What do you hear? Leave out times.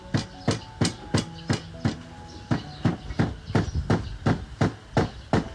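Wooden pestle pounding in a glazed clay mortar.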